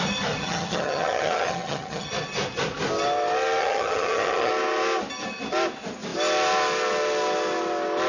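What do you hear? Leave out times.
Strasburg Rail Road No. 90, a 2-10-0 steam locomotive, working hard with sharp, regular exhaust chuffs that quicken as it gathers speed.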